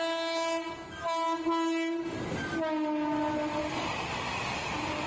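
Indian diesel locomotive's air horn sounding in long blasts as the train approaches, the last blast sliding down in pitch as the locomotive passes close by. Then comes the steady rolling noise and clatter of goods wagons going past at speed.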